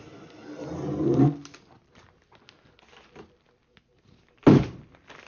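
Handling noise from a bagged package of motorcycle saddlebag liners, then a single loud thump about four and a half seconds in as the package is set down on a table.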